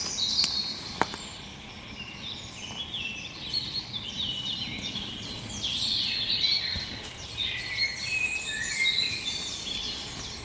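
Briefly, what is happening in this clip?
Songbirds singing, many short chirps and warbles overlapping, with a few faint sharp crackles from a small feather-stick campfire.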